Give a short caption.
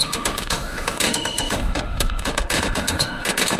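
A rhythmic collage of telephone sounds.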